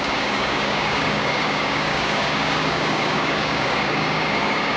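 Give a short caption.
Creek water rushing over the edge of a concrete causeway and tumbling onto rocks, a steady rushing sound with a faint steady hum underneath.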